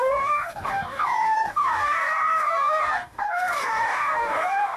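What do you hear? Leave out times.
Grey wolves howling in chorus: many overlapping howls that rise and fall in pitch and run on without a break. The pack is answering a keeper's call.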